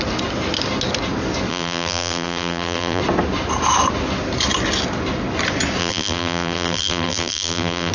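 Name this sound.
reel parts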